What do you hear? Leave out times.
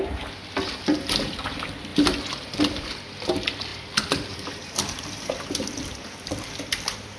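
Hands squishing and turning raw chicken pieces in a wet marinade in a stainless steel sink.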